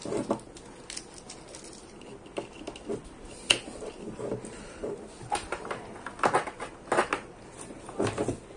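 An LED headlight bulb and its wiring connector being handled and plugged together: faint scattered clicks, taps and rustles of small plastic parts.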